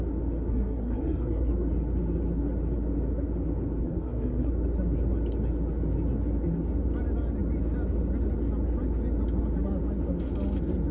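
Steady low rumble of an idling car engine heard inside the car's cabin, with rustling and crackling near the end.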